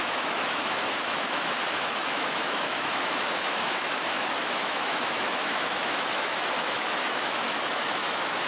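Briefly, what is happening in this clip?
Nugget Falls, the glacier-fed waterfall beside Mendenhall Glacier, heard close up at its base: a loud, steady rush of water pouring down the rock face and crashing into the pool.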